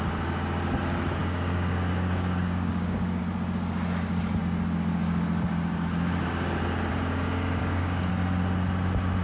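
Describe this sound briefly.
Engine and road noise heard from inside a slowly moving vehicle: a steady low drone whose pitch shifts up and down as the vehicle speeds up and slows.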